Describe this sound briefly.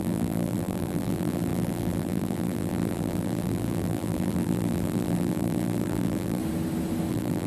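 Steady machine noise from an industrial infrared drying tunnel and its wire-mesh conveyor line: a continuous hum with one strong steady tone.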